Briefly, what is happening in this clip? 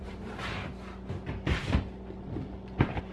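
Plastic storage totes and cardboard shoe boxes being moved and stacked: a string of irregular knocks and thumps with a few brief scraping slides, over a steady low hum.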